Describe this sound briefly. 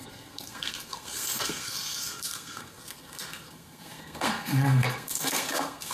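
Boiled crab leg shells being cracked and snapped open by hand, with soft chewing and mouth sounds.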